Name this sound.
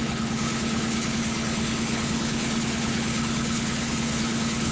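truck engine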